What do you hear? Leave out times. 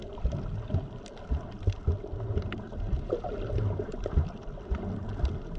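Muffled underwater sound through an action camera's waterproof housing: a steady low rush and gurgle of water, with many small scattered clicks and knocks.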